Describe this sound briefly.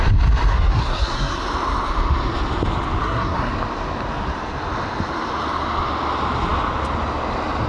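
Distant jet engines of an Airbus A330F freighter running on the ground, heard as a steady, dense rumble and hiss mixed with storm noise.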